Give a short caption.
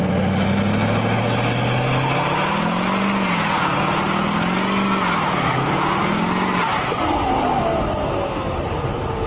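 Ford 6.4-liter Powerstroke V8 turbo-diesel revved again and again, its note climbing and falling with each rev.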